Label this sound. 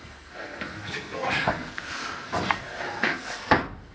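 hammer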